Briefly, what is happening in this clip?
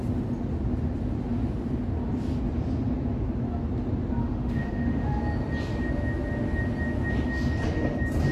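Inside a suburban electric train carriage: the train's steady low hum.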